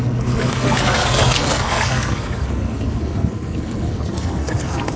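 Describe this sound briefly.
Water washing against the shore.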